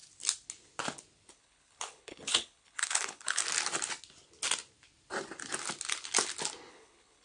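Clear plastic accessory wrapping crinkling and rustling as the earphones are handled and lifted out of a foam box insert, in irregular bursts with scattered clicks, thickening into two longer rustles in the middle and near the end.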